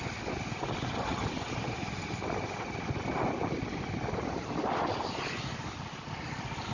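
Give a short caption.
Motorcycle running along a road while being ridden, a steady engine drone mixed with rushing air noise, with a few brief louder swells.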